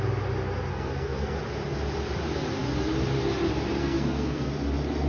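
Fiat 500 Abarth's 1.4-litre turbocharged four-cylinder, breathing through a titanium exhaust, driving past. The engine pitch rises and falls about halfway through as it accelerates and eases off.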